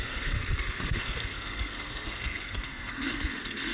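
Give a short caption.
Yamaha YZ250 two-stroke dirt bike engine, heard from on the bike while riding, revving up and dropping back again and again as the throttle is worked. Frequent short knocks and clatter from the bike over rough ground run through it.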